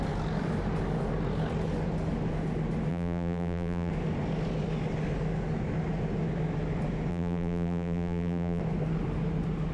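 Moving vehicle running steadily: a constant low engine hum over even rumbling noise.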